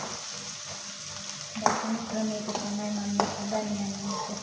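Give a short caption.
Sliced onions, green chillies and curry leaves sizzling in hot oil in a wok, with a metal spoon repeatedly scraping and knocking against the pan as they are stirred. This is the tempering stage, the onions frying down.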